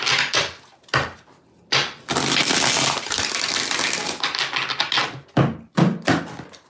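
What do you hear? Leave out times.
Tarot cards being shuffled and handled: papery riffling and sliding in two longer stretches.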